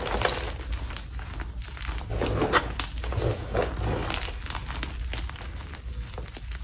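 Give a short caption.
Hands squeezing and crushing crumbled, air-dried dip-dyed Magking gym chalk: soft, irregular crunching and crumbling of chalk chunks and powder, with a few louder crunches.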